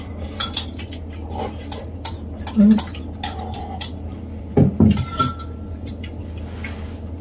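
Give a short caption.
Metal chopsticks and a spoon clicking and clinking against porcelain bowls during a meal.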